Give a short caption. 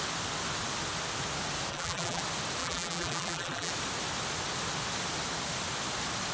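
Gentle waterfall on a stream: a steady, even rush of falling water.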